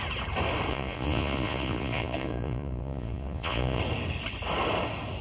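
Lightning Link Sahara Gold slot machine's bonus count-up effects: a run of noisy lightning-zap bursts, a new one every second or two, as each coin value is added to the win meter.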